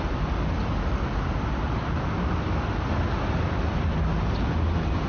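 Steady city background noise: a low, even rumble of distant traffic with no distinct passing train.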